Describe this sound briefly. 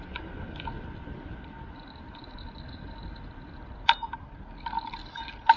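Riding noise picked up by a bicycle-mounted action camera.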